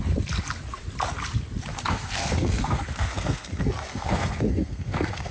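Bare feet wading through shallow muddy water, each step splashing and sloshing at an irregular pace.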